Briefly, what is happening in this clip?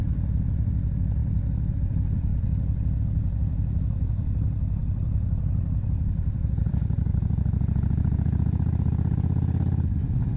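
Yamaha XVS1300CU Stryker's V-twin engine running as the motorcycle rides at low speed.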